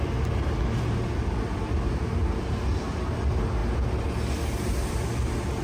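Steady low rumble of a Hankyu electric train in the station, with no distinct events.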